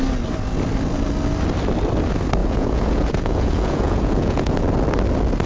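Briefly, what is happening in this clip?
A freshly oil-serviced Honda CBR motorcycle pulling away.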